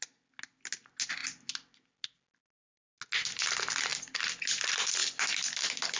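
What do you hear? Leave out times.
Foil booster-pack wrapper of a Pokémon card pack crinkling and tearing as it is pulled open by hand, in irregular rustling bursts.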